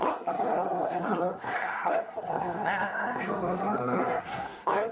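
St. Bernard play-growling in long, drawn-out growls, with a short break about four and a half seconds in.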